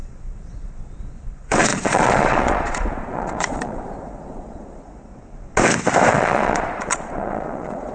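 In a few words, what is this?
rifle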